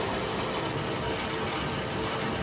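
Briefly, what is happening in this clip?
Precision Matthews 1030V metal lathe running, turning a steel test bar between centers while the tool takes a finishing cut across the bar's collars: a test cut to check for taper after adjusting the tailstock.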